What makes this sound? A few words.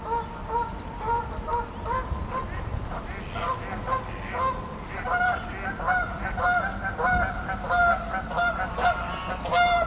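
goose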